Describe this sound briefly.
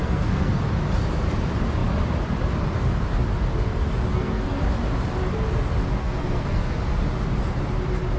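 Steady low rumble of city traffic, an even background noise with no single event standing out.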